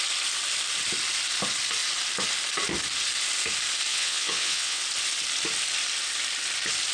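Chicken and vegetables sizzling steadily in a hot skillet while a wooden spatula stirs them, knocking against the pan about eight times, loudest about two and a half seconds in.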